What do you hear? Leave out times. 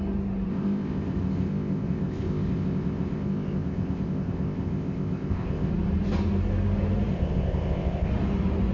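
Scania K230UB city bus's rear-mounted five-cylinder diesel engine droning steadily, heard from inside the passenger cabin while the bus drives along.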